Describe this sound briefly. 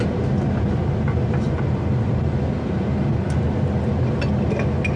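Water at a rolling boil in a steel pot on a gas burner: a steady bubbling rumble with a few small pops scattered through it.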